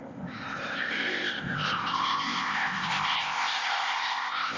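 White Audi R8 supercar pulling away hard through a turn: the engine revs while the tyres squeal. The squeal builds over the middle and cuts off near the end.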